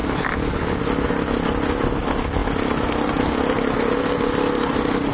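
A steady engine hum over a constant low rumble. The hum cuts off with a click near the end.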